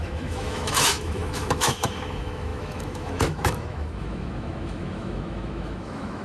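Vending machine working: a steady low hum under four sharp mechanical clunks in the first half, then two faint clicks near the end.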